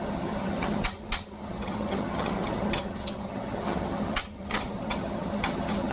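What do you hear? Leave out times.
Kitchen utensils clicking and knocking lightly and irregularly against a metal baking tray as ribs are brushed and turned, over a steady low hum.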